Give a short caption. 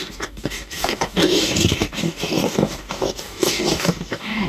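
Ribbon rustling and sliding over a cardboard gift box as it is pulled loose, with irregular scrapes and soft taps from handling the box.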